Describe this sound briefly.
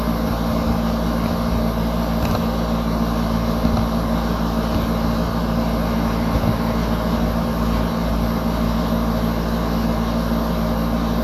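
Steady low hum of room background noise.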